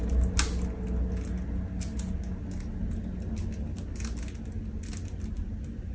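Scattered light clicks and taps of hands handling shrink-wrapped plastic CD cases and crinkled packing paper, at irregular intervals.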